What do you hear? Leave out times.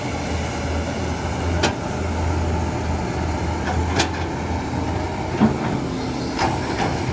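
Komatsu D31A bulldozer's diesel engine running with a steady low drone that swells and eases under load, with scattered sharp metallic knocks.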